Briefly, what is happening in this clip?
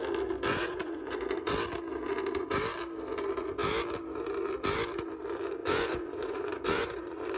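Ford Mustang engine and exhaust revved hard while parked.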